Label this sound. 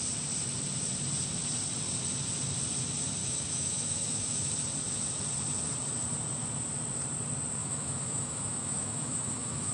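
insects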